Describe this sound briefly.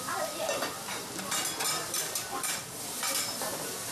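Food sizzling on a flat steel teppanyaki griddle, with frequent sharp clicks and scrapes of metal spatulas on the hot plate.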